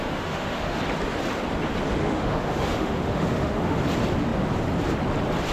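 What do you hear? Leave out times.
Ocean surf breaking and washing up over the wet sand in a steady rush, with wind buffeting the microphone.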